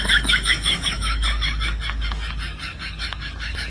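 A rapid, high-pitched snickering laugh, about six pulses a second, slowly trailing off.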